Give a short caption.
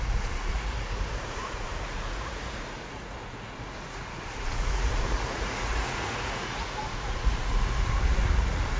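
Small waves breaking and washing up on a sandy beach.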